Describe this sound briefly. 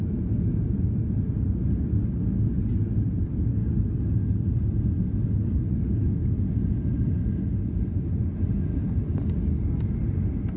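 Boeing 737 cabin noise during the landing and rollout: a steady, loud, low rumble of engines and wheels on the runway.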